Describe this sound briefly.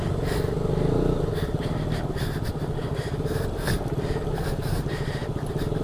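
Motorcycle engine running steadily at low speed as the bike crosses a rough, rocky water crossing, with frequent knocks and rattles from the bumps.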